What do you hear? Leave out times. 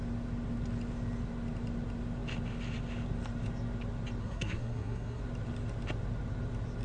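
Steady car engine and road noise heard from inside the cabin, a low hum and rumble, with a few faint clicks.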